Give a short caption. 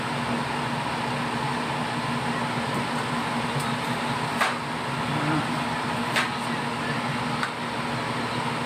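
Steady droning kitchen noise with a constant hum, and a few sharp metallic clicks of steel tongs against the stockpot as boiled prawns are lifted out.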